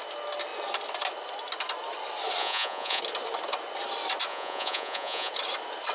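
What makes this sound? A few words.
truck fender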